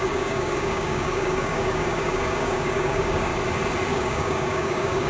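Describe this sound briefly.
A steady, unchanging roar of noise with a low hum running through it. There are no distinct knocks or other events.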